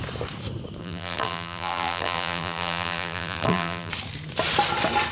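Dried red chillies poured from a wicker basket into a hot black iron kadai: a dry rustling clatter starting about half a second in, with a few short clinks against the pan.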